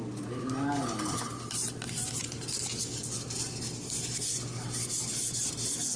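A stack of baseball cards being thumbed through by hand: a quick, irregular run of soft card-stock flicks and rubs, growing busier and louder in the second half.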